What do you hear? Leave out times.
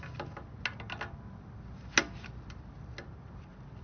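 Irregular sharp metallic clicks and clinks of vice grips on the oil drain plug of a Briggs & Stratton engine as the plug is worked loose, over a low steady rumble.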